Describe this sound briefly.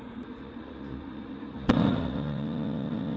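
Phalanx close-in weapon system's 20 mm six-barrel Gatling gun firing bursts, heard as a rapid-fire buzz.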